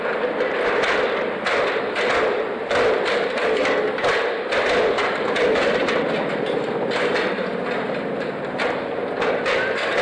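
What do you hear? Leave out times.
A low, steady hum.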